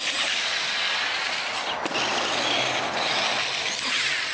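Small RC truck's motor whining high, its pitch rising and falling twice as the throttle is worked to drive up the jump ramp, with a sharp click about two seconds in.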